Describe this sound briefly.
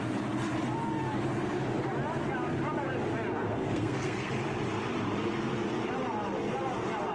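Several sport modified dirt-track race cars running on the track, their engines loud and steady, with revs rising and falling as they circle.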